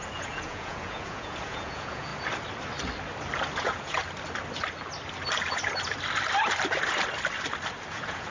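Water splashing and trickling as wolves wade through a shallow stream and a wolf pup swims across it. The splashing is busiest and loudest around five and a half to seven and a half seconds in.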